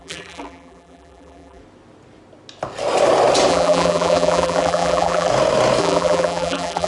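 Hand-held stick blender switched on about three seconds in, its motor running steadily as it blends cake batter in a glass bowl.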